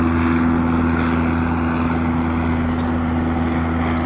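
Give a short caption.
Light single-engine piston propeller plane flying past.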